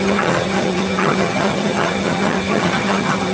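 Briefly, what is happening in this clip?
Bosch WAB28220 front-loading washing machine turning its drum during the wash.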